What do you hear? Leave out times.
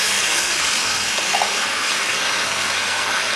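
FB-CFBC automatic water cup filling and sealing machine running: a steady mechanical clatter and hiss.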